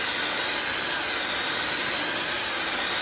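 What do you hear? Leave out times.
Dyson Supersonic hair dryer running on a steady setting, a constant rush of blown air.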